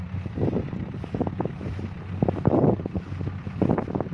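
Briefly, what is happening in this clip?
Kubota DC-70 combine harvester's diesel engine running steadily under harvesting load.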